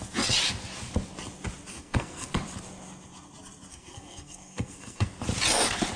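Hands pressing bread dough down into a metal loaf pan and handling the pan on a plastic cutting board: scattered soft knocks and rubbing, with a brief scraping swish about five and a half seconds in.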